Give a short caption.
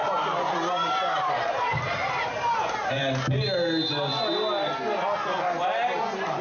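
Spectators' voices talking and shouting over one another in the stands during a football play.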